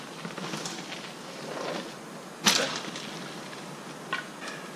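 Mountain bike rolling over dirt, then one sharp, loud clatter of the bike landing a jump about two and a half seconds in, and a smaller knock near the end.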